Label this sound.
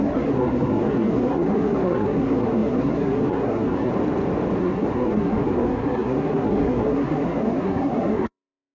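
background noise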